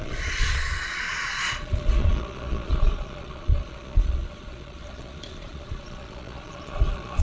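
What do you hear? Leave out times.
Wind buffeting the microphone in uneven low gusts.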